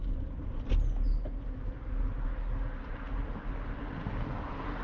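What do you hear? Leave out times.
Street traffic heard from a moving bicycle: a steady low rumble of wind and road noise.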